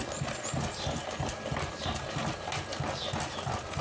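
Wooden spoon stirring and mashing thick maize porridge (xima) in an aluminium pot, knocking and scraping against the pot in a steady rhythm of about three strokes a second.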